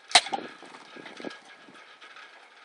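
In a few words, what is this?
beer can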